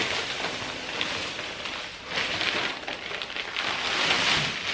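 Crushed oyster shell pouring from a bag into a plastic tote: a steady hiss of grains falling, heavier in the second half.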